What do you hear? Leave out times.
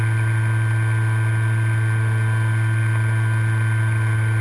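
Electric motor of a radio-controlled model airplane whining steadily in flight, with wind rushing over the onboard camera; the pitch drifts gently with the throttle.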